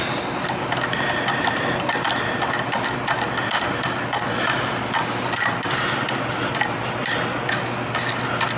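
Light, irregular metallic clicks and ticks from fitting and locking the handle into the base of an aluminum motorcycle lift jack.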